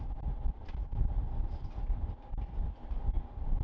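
Wind buffeting the microphone on an open ship's deck, an uneven low rumble, over a constant high machinery whine.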